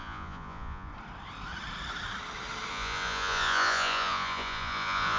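Small 1/16-scale brushless RC cars driving on tarmac, their motors whining. The pitch rises and falls with the throttle, and the sound is loudest about three and a half seconds in.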